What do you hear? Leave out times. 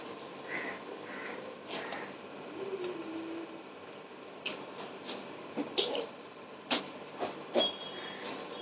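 Eating by hand: fingers squishing and mixing rice with vegetable curry on a plate, with mouth sounds of eating and a scatter of short, sharp clicks and a few louder bursts.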